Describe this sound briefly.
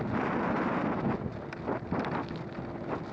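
Wind buffeting the microphone over the running noise of a Superpedestrian electric scooter on tarmac, with frequent short rattles and knocks as it rides over small bumps.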